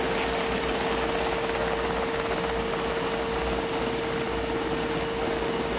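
HH-60G Pave Hawk helicopter running as it comes in and touches down: a steady noisy rumble with one steady high whine running through it.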